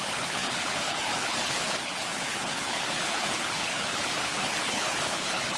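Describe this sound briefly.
Waterfall cascading over rocks: a steady rush of falling water.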